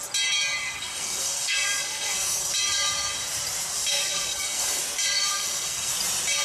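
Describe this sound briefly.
Narrow-gauge steam locomotive chuffing in a steady rhythm, each exhaust beat a sharp hiss of steam.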